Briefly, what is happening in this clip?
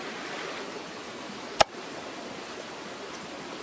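Shallow stream running over rocks.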